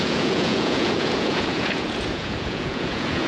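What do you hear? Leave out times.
Sea waves breaking and washing over a shingle beach.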